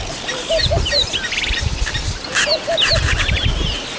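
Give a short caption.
Many wild birds chirping and calling in quick, high notes throughout.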